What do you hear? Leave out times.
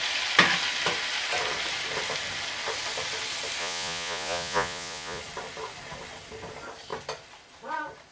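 Butter sizzling in a small stainless steel saucepan.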